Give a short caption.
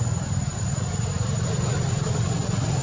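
An engine running steadily.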